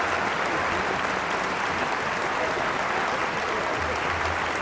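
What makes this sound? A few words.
applause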